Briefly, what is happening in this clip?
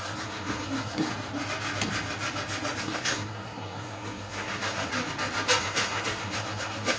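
Pair of Nice telescopic electromechanical gear motors (swing gate operators) running as they drive a double swing gate closed, a steady rattling buzz from their gearing.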